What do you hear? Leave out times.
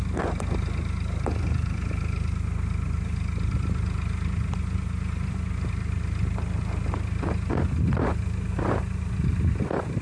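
Farm tractor's diesel engine running steadily under load as it pulls a tillage implement.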